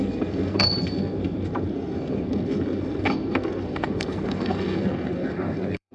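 A boat's engine running steadily with a low hum, mixed with wind and water noise. A few sharp clicks and a brief high squeak come about half a second in, from handling the fishing reel. The sound drops out for an instant near the end.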